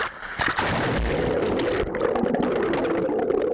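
Water rushing and churning over a camera that is under water on a water-slide run, heard as a loud, muffled underwater rumble that stays steady throughout.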